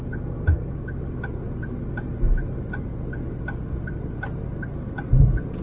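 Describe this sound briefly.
Road and engine rumble of a 2006 Ford Focus with a 100 bhp petrol engine, driving along, with short scattered thumps.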